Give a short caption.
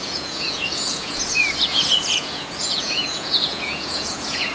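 A dense chorus of many songbirds chirping and calling over a steady outdoor hiss.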